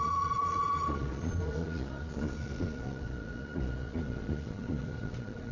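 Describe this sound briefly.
Hakone Tozan Railway train's wheels squealing against the rails on a sharp curve.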